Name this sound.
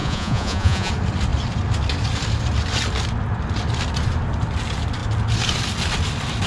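aluminium foil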